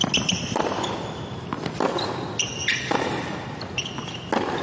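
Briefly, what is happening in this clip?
Tennis rally on a hard court.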